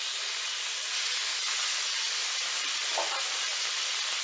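Raw goat cubes sizzling as they are dropped into hot oil in a stainless steel pan to sear: a steady hiss that grows a little louder about a second in as more pieces go in.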